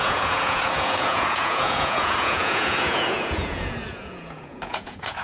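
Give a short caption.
Cordless handheld stick vacuum running steadily as it is pushed over a foam floor mat.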